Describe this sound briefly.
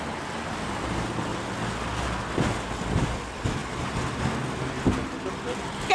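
Road traffic.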